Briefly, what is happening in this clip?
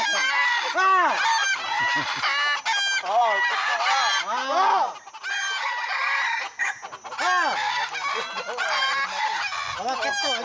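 Several roosters crowing again and again, their crows overlapping at different pitches with hardly a pause.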